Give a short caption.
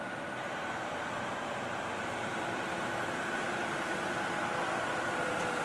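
An ambulance and a Spartan fire engine approach and pull up with their engines running, the engine noise growing steadily louder.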